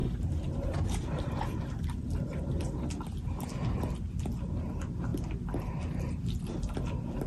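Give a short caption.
Mother dog licking and nibbling her newborn puppy: faint, irregular wet mouth clicks and smacks.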